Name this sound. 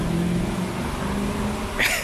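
vehicle engine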